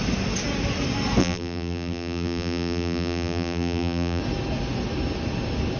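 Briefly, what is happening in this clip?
Steady hum of an airliner cabin on the ground before takeoff, from air conditioning and aircraft systems.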